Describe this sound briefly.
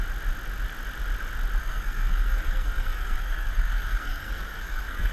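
Steady rush of river current flowing around a wading angler, with a constant low rumble underneath.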